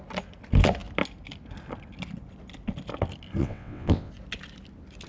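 Clicks and knocks of a motorhome's outside service hatch being shut and locked, with a sharp knock about a second in and another near four seconds.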